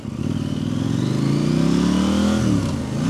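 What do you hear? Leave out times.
KTM 890 Duke R's parallel-twin engine accelerating under the rider.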